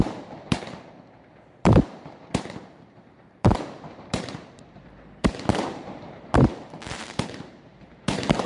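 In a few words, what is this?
firework battery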